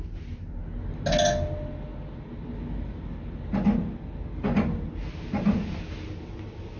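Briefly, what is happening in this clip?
Ayssa passenger lift from 1996: its sliding car doors rumble shut after a floor button is pressed.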